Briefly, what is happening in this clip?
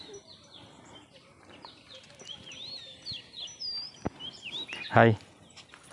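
A songbird singing: short phrases of quick rising-and-falling whistled notes, repeated a few times.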